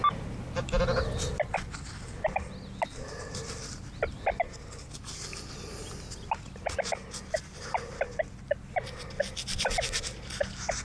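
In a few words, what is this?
chicken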